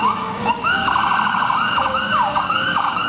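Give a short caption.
Emergency-vehicle sirens sounding together, several warbling up and down in quick overlapping sweeps.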